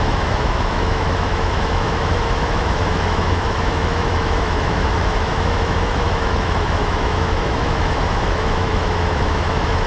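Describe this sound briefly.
Light aircraft's piston engine and propeller running steadily in flight, picked up by a camera mounted under the wing, with a constant heavy rush of wind noise over the microphone.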